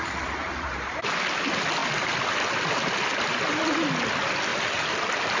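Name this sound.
stream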